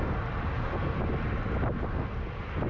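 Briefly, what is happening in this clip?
Wind rushing over the microphone of a bicycle-mounted action camera while riding, with motor traffic passing on the highway beside the bike.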